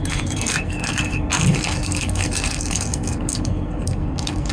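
Small clear plastic parts bag crinkling as hands open it and handle the mounts inside: a run of quick crackles and rustles, busiest about one and a half seconds in.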